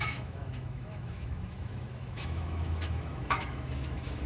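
Busy street ambience: a steady low traffic rumble under indistinct background voices, with a few short sharp clinks about a second apart near the middle and end.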